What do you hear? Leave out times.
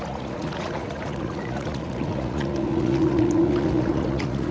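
Small boat's motor running steadily over the rush of water.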